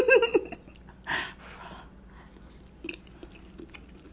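A person eating a mouthful of chicken pot pie: a brief bit of voice at the start, a breathy exhale about one and a half seconds in, then faint wet chewing clicks.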